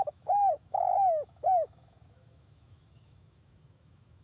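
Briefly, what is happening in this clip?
Spotted dove (tekukur) cooing softly.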